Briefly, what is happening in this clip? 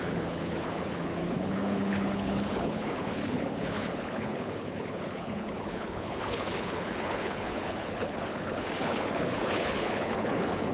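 Boat engines running past over a steady wash of surf and wind on the microphone.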